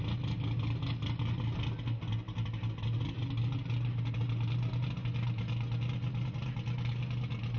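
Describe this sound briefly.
Mid-1960s Chevy II Nova drag car's engine running steadily on the starting line.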